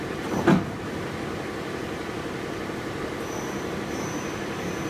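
Johnford VCL1250 CNC vertical boring mill's faceplate table turning slowly, its 30/35 HP spindle drive and four-speed gearbox running with a steady mechanical hum. A single sharp knock sounds under a second in, and a faint high whine comes in about halfway through.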